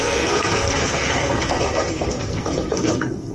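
Water poured into an aluminium pressure cooker over hot fried masala, a steady pour that stops about three seconds in, followed by a few faint clicks.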